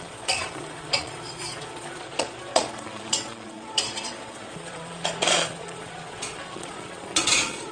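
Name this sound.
spatula stirring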